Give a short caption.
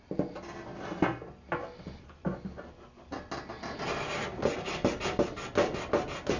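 Multi-tool saw blade cutting into a small block of scrap wood.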